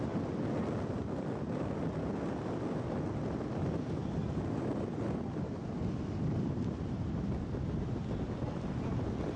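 Steady wind buffeting the microphone on the deck of a car ferry under way, with a low rush from the moving ship and the water beneath it.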